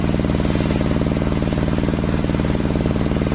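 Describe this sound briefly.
Homemade circular sawmill running steadily.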